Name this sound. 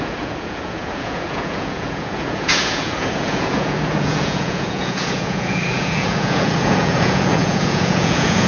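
diesel locomotive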